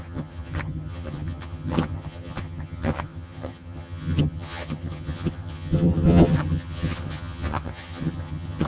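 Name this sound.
footsteps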